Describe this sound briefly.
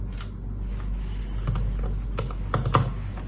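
Irregular light clicks and taps of a small screwdriver and fingers working on the plastic handle of an industrial videoscope.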